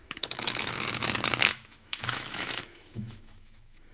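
A tarot deck being shuffled by hand: a fast run of card-on-card clicking lasting about a second and a half, then a second shorter run about two seconds in, before the shuffling quietens.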